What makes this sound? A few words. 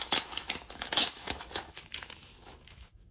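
plastic sleeve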